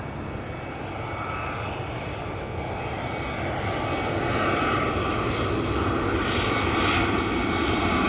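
Airbus A320's IAE V2500 jet engines on final approach, a rumble with a whining tone, growing steadily louder as the airliner closes in.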